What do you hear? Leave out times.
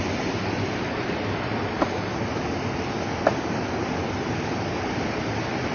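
Rushing mountain stream tumbling over rocks in small rapids, a steady even rush of water.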